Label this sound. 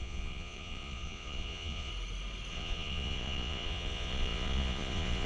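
zipline trolley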